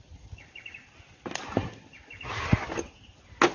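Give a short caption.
Small wood fire crackling in a portable steel fire pit, with irregular knocks and clatter as sticks and a wire grill grate are handled on it; a handful of louder knocks stand out. Birds chirp faintly in the background.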